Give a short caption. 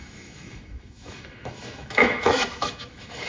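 Thin molded fiberglass model-aircraft parts being handled on a workbench: light rubbing and scraping.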